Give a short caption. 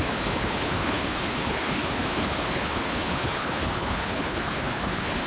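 Steady rush of a white-water mountain torrent running over rocks.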